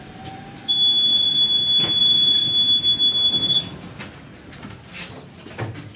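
Tatra T6A5 tram's door-closing warning signal: one steady, loud, high-pitched tone about three seconds long, starting about half a second in, followed by several clicks and knocks.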